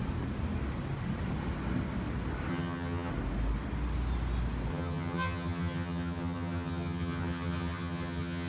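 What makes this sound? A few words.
jet airliner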